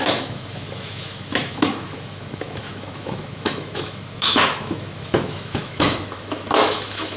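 Irregular sharp clicks and knocks of a plastic projector housing and its parts being handled and worked apart by hand, about a dozen in all, the loudest near the middle and toward the end.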